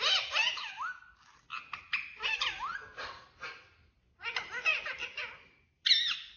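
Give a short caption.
Rose-ringed parakeet chattering in several bursts of quick, rising-and-falling chirps, with short pauses between them.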